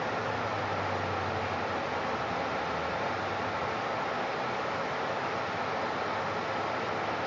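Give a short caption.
Cabin noise inside a moving city bus: a steady rush of engine and road noise.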